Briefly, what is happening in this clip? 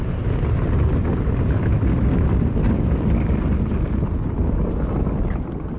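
Low rumbling noise from a laundry-style hamper cart being pushed over rough concrete, with wind on the microphone.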